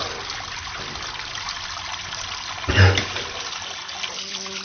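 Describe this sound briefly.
Tap water trickling faintly over hands at a sink, over a faint low steady drone.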